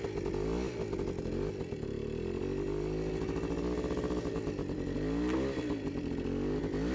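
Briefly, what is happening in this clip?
Voskhod 3M-01's single-cylinder two-stroke engine revving up and down again and again as the motorcycle is ridden over rough, muddy ground.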